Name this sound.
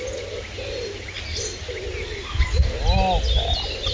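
bird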